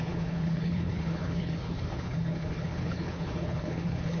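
Motorboat engine running steadily, a constant low hum heard from on board.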